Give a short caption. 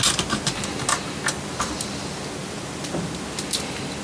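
Small screws and a precision Phillips screwdriver clicking and tapping against a laptop's drive mount and chassis as the screws are driven in. The sound comes as scattered sharp clicks and short runs of rapid ticking.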